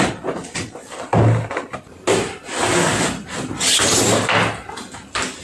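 A cardboard package being cut open and handled: a series of knocks and a heavier thump about a second in, with scraping and rustling as the box is worked open.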